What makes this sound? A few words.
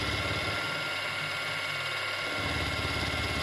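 milling machine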